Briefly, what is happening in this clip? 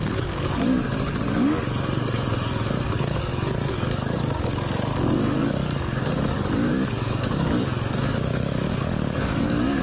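KTM 250 dirt bike engine revving up and down continuously as the bike is ridden along a single-track trail, heard on board through the GoPro.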